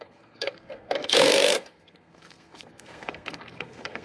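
A cordless power tool, an impact driver, runs in one short burst about one and a half seconds in, with scattered clicks and knocks of hardware being handled around it.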